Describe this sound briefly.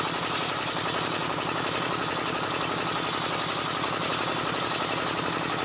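Homemade bench circular saw with a 24-inch blade ripping a log lengthwise into planks. It runs loud and steady with a rapid pulse underneath, and a high cutting whine swells several times as the log is pushed through the blade.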